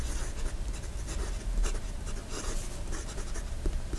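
A number six steel calligraphy nib on a MaJohn T5 fountain pen writing on 90 gsm Clairefontaine paper: a faint, uneven run of short pen strokes as a word is written.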